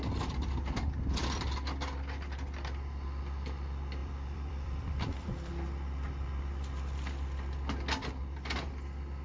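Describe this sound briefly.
Compact crawler excavator's diesel engine running steadily under load as it digs a trench in wet, muddy ground.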